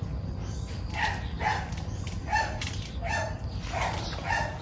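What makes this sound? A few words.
animal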